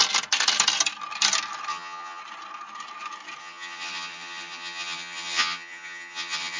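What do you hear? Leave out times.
Plastic balls rolling, rattling and clicking through a Kumikumi Slope plastic marble run, circling the funnel bowls and dropping through the tracks.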